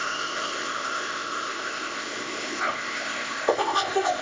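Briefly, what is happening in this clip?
Hair dryer running steadily, blowing air into an inflatable toy's valve: a constant rush of air with a steady motor whine, broken by a few brief handling knocks.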